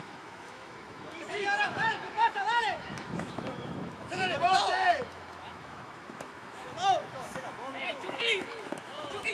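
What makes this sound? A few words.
voices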